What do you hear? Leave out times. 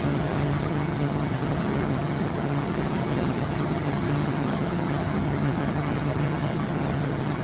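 Steady cabin roar inside a Boeing 767-200ER on descent for landing: engine and airflow noise heard from a seat over the wing.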